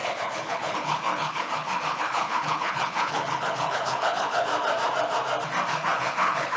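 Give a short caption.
Japanese dozuki hand saw cutting through a thin plywood strip with fast, even strokes.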